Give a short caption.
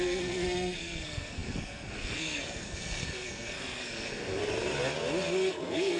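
Two-stroke Simson racing moped engine at high revs, heard onboard.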